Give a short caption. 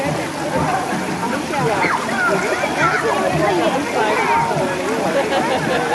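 Crowd of children and adults talking and shouting over one another in a swimming pool, with water splashing and sloshing.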